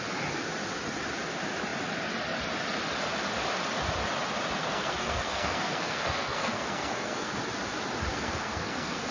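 Rocky fell stream rushing steadily over stones and small rapids, with light wind buffeting the microphone now and then.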